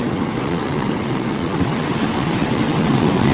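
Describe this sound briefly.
Ocean surf breaking over rocks and washing up the sand: a steady rush that swells and eases with the waves.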